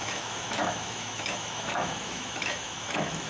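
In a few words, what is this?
engine hoist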